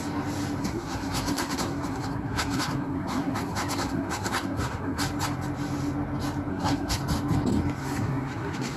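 Bristle brush scrubbing and scratching oil paint onto canvas in short, irregular strokes over a faint steady hum. A single dull bump comes about three-quarters of the way through.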